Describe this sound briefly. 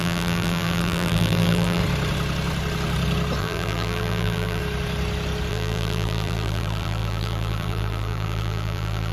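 Diesel engine of a John Deere utility tractor running steadily as it pulls a tine cultivator through tilled soil.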